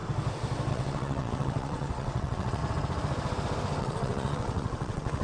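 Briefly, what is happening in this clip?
Small motorcycle engine running at low speed, its exhaust pulsing steadily.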